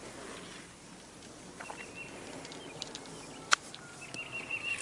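Golf club striking the ball on a chip shot: one sharp click about three and a half seconds in. A high, even trill sounds twice in the background.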